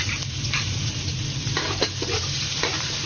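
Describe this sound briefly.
Chopped onion and garlic sizzling in hot oil in a metal wok, with a metal spoon stirring and scraping against the pan in scattered clicks.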